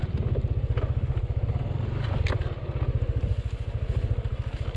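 Trail motorcycle engine running at low, steady revs close to the microphone, its fast even beat unbroken, with a single sharp click about two and a half seconds in.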